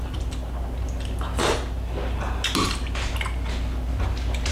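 Spoon clinking and scraping against bowls while someone eats: a few separate clinks, the strongest about one and a half seconds in and a cluster near three seconds, over a low steady hum.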